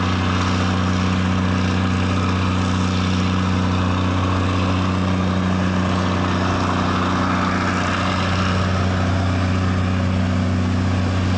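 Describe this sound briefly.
Old Manitowoc crawler crane's engine running steadily with a low, even drone as the crane swings and hoists its clamshell bucket.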